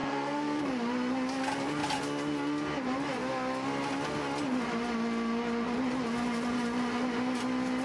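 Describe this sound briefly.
Rally car engine heard from inside the cockpit at full stage pace, revving high with its pitch rising through the gears, with brief dips at shifts and throttle lifts.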